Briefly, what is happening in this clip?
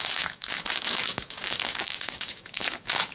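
Wrapper of a trading-card pack crinkling and tearing as it is opened by hand, a dense run of crackles.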